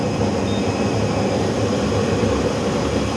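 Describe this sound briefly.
Wohlenberg 115 paper cutting guillotine running with a steady machine hum.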